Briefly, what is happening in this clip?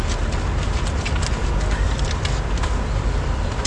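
Steady low rumble of wind on the camera microphone.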